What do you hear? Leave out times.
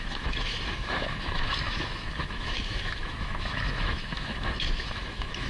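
Kayak paddling on choppy sea: irregular splashes of the paddle blade and water slapping the hull, over a steady low rumble of wind on the microphone.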